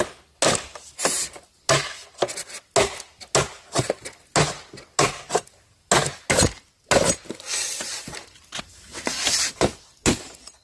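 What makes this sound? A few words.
bamboo chopping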